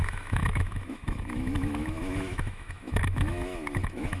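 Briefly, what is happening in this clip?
KTM 250 SX two-stroke motocross engine under throttle while riding, its pitch rising and falling as the rider rolls on and off the gas.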